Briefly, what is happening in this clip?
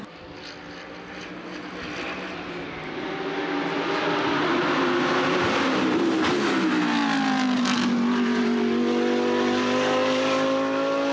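GT3 race car engines at speed on a circuit, the engine pitch climbing and falling several times as the cars accelerate, shift gear and pass.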